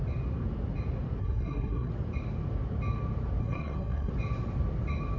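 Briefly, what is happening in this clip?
NJ Transit electric commuter train pulling into the station: a steady rumble and a rising, steady whine grow louder as it draws alongside.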